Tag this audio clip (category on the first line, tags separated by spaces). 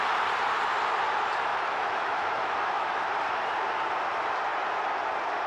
Soundscapes > Other
Football Goal